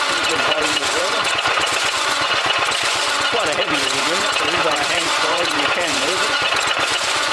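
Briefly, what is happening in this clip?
Buzacott 2 HP stationary engine running steadily at about 450 RPM, driving an Ajax sludge pump through cast-iron gearing, with a fast, even clatter. Water splashes out of the pump outlet.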